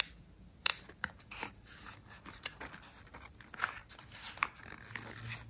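Fingers handling and turning a small cardboard box, giving scattered sharp clicks and taps with short rustling scrapes of cardboard.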